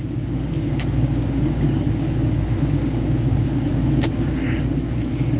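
Steady low rumble of a running motor, with a couple of faint clicks and a brief hiss about four and a half seconds in.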